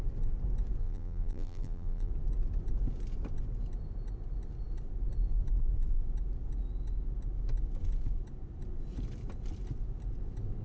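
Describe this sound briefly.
Car engine and tyre noise heard from inside the cabin while driving.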